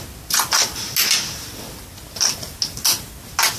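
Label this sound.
slime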